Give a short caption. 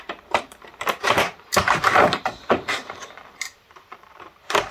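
Stiff clear plastic packaging being handled and opened: irregular clicks, snaps and crackles, with a few heavier knocks.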